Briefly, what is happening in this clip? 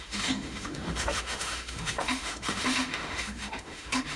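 Paper towel rustling and rubbing as thermal compound is wiped off.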